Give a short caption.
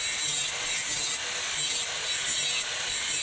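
An electric angle grinder with an abrasive disc grinds the steel of a rusty axe head, making a steady high whine over a harsh grinding hiss.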